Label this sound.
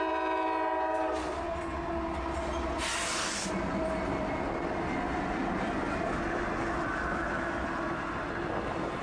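freight train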